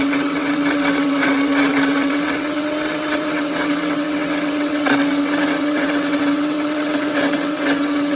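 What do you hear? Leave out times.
Electric mixer grinder running with its small steel jar, grinding a wet masala paste of coconut, ginger, garlic, chilli and coriander: a steady motor whine.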